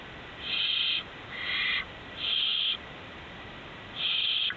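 Barn owl chicks giving hissing begging calls: five harsh calls of about half a second each, the last ending abruptly with a click.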